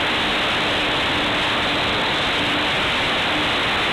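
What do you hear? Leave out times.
Loud, steady rushing of airflow over a wing-mounted camera's microphone in flight, with a faint steady hum that fades in and out underneath.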